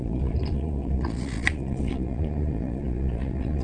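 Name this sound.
plastic packet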